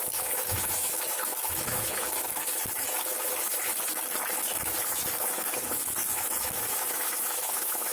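Beaten eggs sizzling in hot oil in an aluminium kadai on a high flame: a steady hiss with small crackles. A spatula pushes and scrapes the setting egg in the second half.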